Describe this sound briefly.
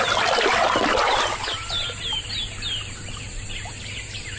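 Outdoor nature ambience of many birds calling and chirping in quick short notes.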